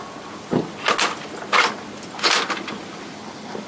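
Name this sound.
rifle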